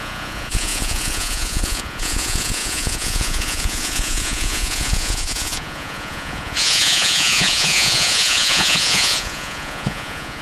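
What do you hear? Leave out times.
An engine running.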